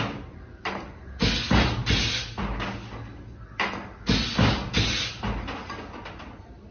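Pneumatic aerosol can crimping machine working: about ten short, sharp hisses of compressed air venting as its air valves switch and the crimping head cycles, each starting abruptly and dying away within half a second or so, some with a metallic clack.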